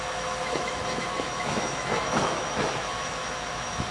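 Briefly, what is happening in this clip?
Stopped GE Dash 9 diesel-electric freight locomotive idling: a steady hum with several constant whining tones.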